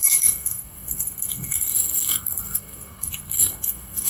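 Small wrought-iron plates and a hinge strap clinking against each other and the steel anvil face as they are shifted into place by hand. There are a few sharp, ringing clinks at the start and again near the end, with faint scraping of metal sliding on metal in between.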